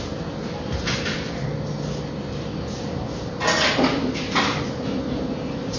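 A few separate knocks and clicks, a second or so apart, the loudest about three and a half seconds in, over a faint steady hum.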